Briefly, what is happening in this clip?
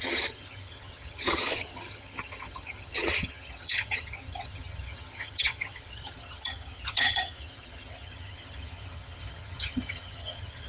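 A person eating spicy instant noodles.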